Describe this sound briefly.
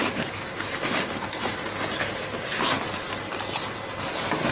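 Canvas field pack handled by hand: irregular rustling and scuffing of the fabric as flaps are lifted and the inside searched.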